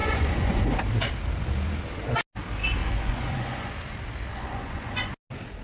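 Steady low background rumble with a few sharp knocks and clinks of hand tools and metal engine parts being handled; the last one, near the end, rings briefly.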